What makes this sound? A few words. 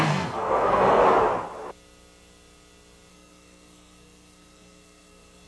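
mains hum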